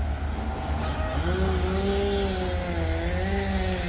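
A low steady rumble, joined about one and a half seconds in by a droning hum whose pitch wavers gently up and down.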